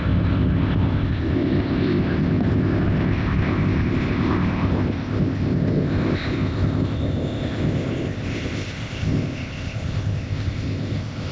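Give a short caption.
Boeing 757-200's two jet engines running at low power as the airliner taxis, a steady rumble with a high whine on top.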